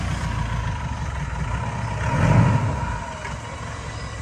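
Mitsubishi Pajero Sport's engine running under load as the SUV climbs a rough, muddy slope in four-wheel drive, a steady low rumble that swells about halfway through and then eases off.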